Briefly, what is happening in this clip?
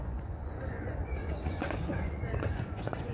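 Tennis ball being hit back and forth on a hard court.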